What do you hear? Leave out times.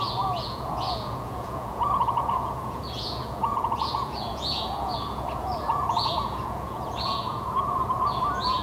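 Doves cooing continuously among other birds.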